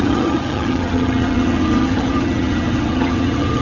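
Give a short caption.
A heavy-equipment engine running steadily, its speed shifting a little now and then.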